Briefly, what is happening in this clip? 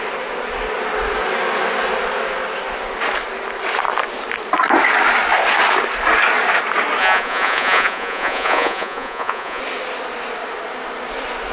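A honeybee swarm buzzing steadily as it moves into a hive.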